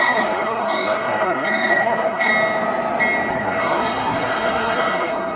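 MTH model coal train's hopper cars rolling past on the track with a steady rumble. A short ringing tone repeats about every three-quarters of a second until about halfway through.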